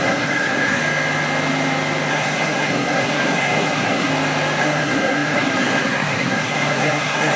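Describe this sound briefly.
Doosan Puma MX2500 LST CNC lathe running.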